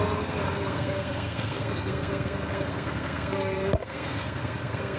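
Golf cart driving along, a steady low running noise, with a single sharp click about four seconds in.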